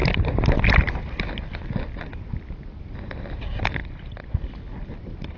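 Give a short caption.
Sea water sloshing and splashing against a camera held at the surface by a swimmer, with a few sharp splashes.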